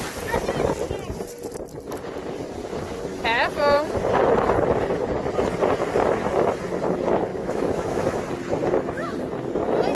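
Wind buffeting the microphone in gusts, heavier from about three and a half seconds in, with a short high-pitched voice cry just before.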